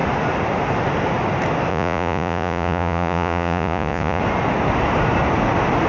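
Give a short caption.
Steady rushing outdoor ambience with no distinct events, apart from a couple of faint clicks.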